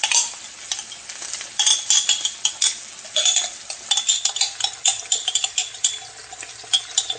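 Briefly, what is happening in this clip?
Food frying in a nonstick pan, with a wooden utensil tapping and stirring. It starts with a few separate knocks.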